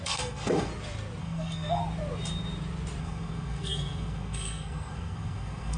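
A sharp knock about half a second in, from trophies being handled in a wooden display cabinet with glass shelves, over a steady low hum.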